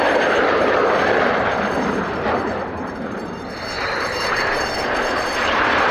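Fighter jet engines roaring on the runway during landing, a steady rushing jet noise that eases for about a second near the middle and then rises again.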